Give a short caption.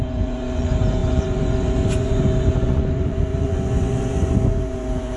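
Truck-mounted hydraulic loader crane lifting a pallet of stones, its hydraulic pump driven by the running truck engine, giving a steady hum whose pitch shifts slightly a few times as the crane works.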